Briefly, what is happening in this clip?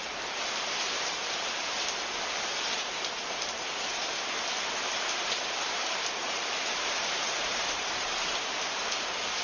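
Steady rain falling on dense tropical garden plants, an even hiss of drops pattering on leaves.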